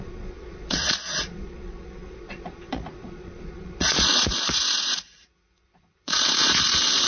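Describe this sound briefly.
MIG welder tack-welding a steel seatbelt-bracket plate onto a car's inner sill: four short bursts of welding noise.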